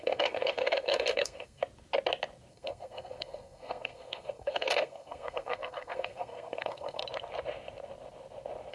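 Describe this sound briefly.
Amplified scratching and scraping of a lock pick working the rotors of an EVVA MCS magnetic lock, coming in uneven bursts with a few sharper clicks.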